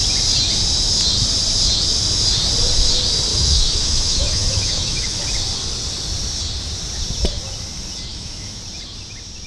Disc Golf Course, Mississinewa Lake State Recreation Area, Peru, IN, USA - Cicadas at Mississinewa Lake
Sounds heard at the disc golf course, Mississinewa Lake State Recreation Area, Peru, IN 46970, USA. Part of an Indiana Arts in the Parks Soundscape workshop sponsored by the Indiana Arts Commission and the Indiana Department of Natural Resources. #WLD 2020
Indiana, United States of America